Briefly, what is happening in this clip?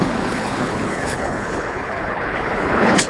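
Wind rushing over the onboard camera's microphone on an electric RC glider in flight, with the electric motor's hum swooping up and down in pitch as the throttle changes.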